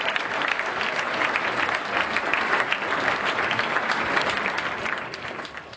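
Audience applauding with dense, steady clapping that fades out over the last second or so.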